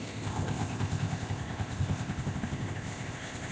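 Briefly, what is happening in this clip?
Street traffic.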